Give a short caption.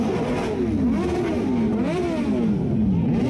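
Several superbike engines being revved at once, throttles blipped up and down over and over so their rising and falling pitches overlap.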